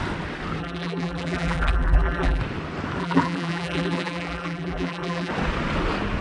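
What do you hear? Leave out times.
Wind rushing over the microphone with water lapping, and a few faint clicks.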